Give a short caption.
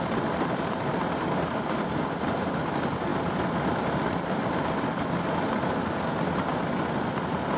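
Steady wind rush on the microphone of a motorcycle riding at road speed, with the Honda CB1100RS's air-cooled inline-four engine running steadily underneath.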